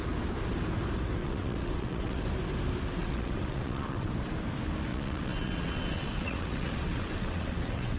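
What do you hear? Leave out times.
Steady rain-soaked street ambience.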